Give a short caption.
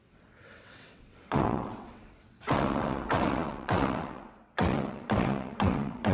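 Hammer blows driving a chisel into the tiled underside of a brick-and-concrete kitchen hood, chipping it apart. There are a dozen or so sharp strikes.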